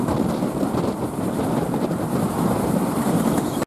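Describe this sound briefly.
Wind and running noise rushing past a steam locomotive's cab side at speed.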